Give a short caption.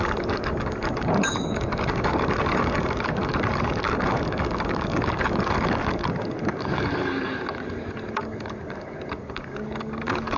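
Superpedestrian electric scooter riding along a tarmac path: steady rumble and rattle, with wind buffeting the microphone and several sharp knocks as it goes over bumps.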